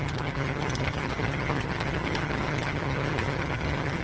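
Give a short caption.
Small open-cockpit sports racing car being towed with its broken engine silent: tyre and road noise with dense rattling and clicking, and wind buffeting the microphone.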